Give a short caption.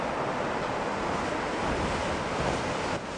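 Heavy storm surf crashing and churning against a seawall and rocks, with wind buffeting the microphone.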